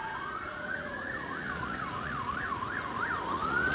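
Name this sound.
siren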